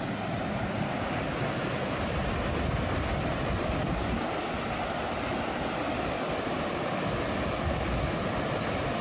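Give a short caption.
A mountain stream flowing and gurgling steadily, with the drone of an aircraft passing overhead mixed in.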